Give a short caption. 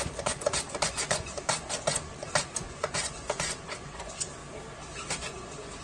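Potatoes being slid by hand across the slicing blade of a metal box grater, cutting thin slices.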